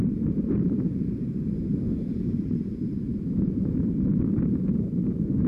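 Wind buffeting a helmet camera's microphone while riding along a road: a steady, heavy low rumble with a few faint ticks.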